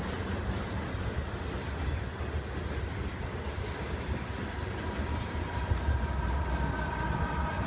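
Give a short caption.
Union Pacific freight train of loaded rock hopper cars passing close by, a steady low rumble of wheels on rail.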